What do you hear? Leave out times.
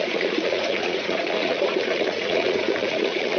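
Water pouring and trickling steadily into a fish pond, a continuous splashing with bubbles at the surface.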